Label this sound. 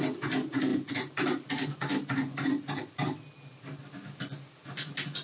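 dubbing brush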